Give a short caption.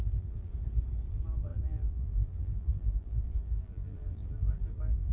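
Tugboat's engine rumbling steadily and deep while towing at sea.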